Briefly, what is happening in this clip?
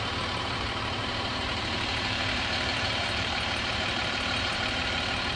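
Steady rushing road noise from a moving car, tyre hiss and wind over a low engine rumble.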